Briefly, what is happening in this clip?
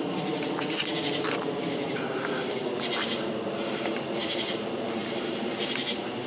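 Night insects chirping.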